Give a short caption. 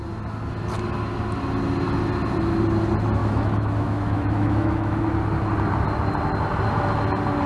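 Diesel-electric freight locomotive approaching with a container train.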